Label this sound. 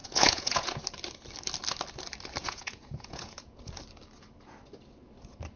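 foil wrapper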